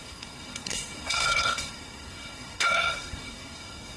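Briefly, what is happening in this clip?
A small pan knocking and clinking against a gas burner's grate while whole spices are dry-roasted and stirred in it: short, sharp ringing clinks at irregular intervals, some in quick clusters.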